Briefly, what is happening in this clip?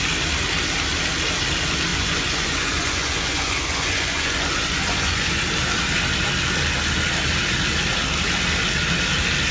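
Water running steadily from a bathtub tap, an even rushing hiss that does not change.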